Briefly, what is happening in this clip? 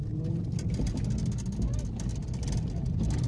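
Chrysler 300's engine running hard, heard from inside the cabin, as the car spins donuts on loose dirt. The tyres scrabble and loose dirt crackles against the car.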